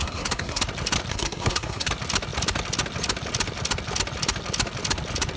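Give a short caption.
Amanco Hired Man single-cylinder hit-and-miss stationary gas engine running.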